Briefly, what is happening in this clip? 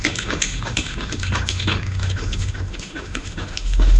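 Belgian Shepherd Groenendael eating wet food from a stainless steel bowl: steady chewing and licking, with many irregular clicks and smacks.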